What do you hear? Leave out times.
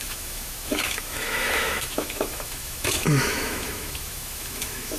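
Scattered small clicks and taps of pliers and wire leads being handled inside a metal equipment chassis.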